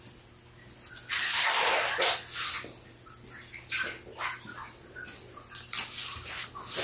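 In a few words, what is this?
sponge on clay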